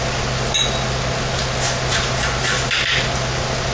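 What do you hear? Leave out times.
Knives and forks clinking and scraping against plates as two people cut into their food: a scatter of short sharp clicks.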